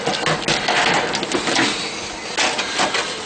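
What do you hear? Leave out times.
A house door being opened and passed through, with irregular clicks and knocks of handling.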